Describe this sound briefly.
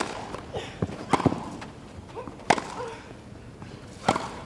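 Tennis balls struck by rackets in a rally: the serve.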